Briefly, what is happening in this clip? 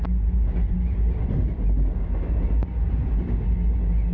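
Keikyu New 1000 series electric train running, heard from inside the car: dense wheel-on-rail running noise with some clickety-clack.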